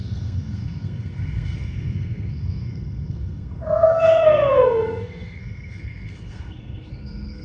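A person's voice giving one long wailing cry about three and a half seconds in, its pitch rising slightly and then sliding down over about a second. Before it, a low steady rumble.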